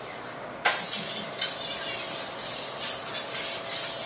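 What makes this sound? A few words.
scraping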